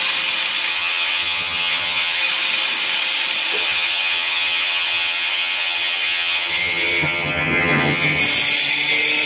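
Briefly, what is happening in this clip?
Buildskill BG720R 830-watt 100 mm angle grinder with a cut-off disc, first grinding through an iron rod with a loud, dense grinding noise.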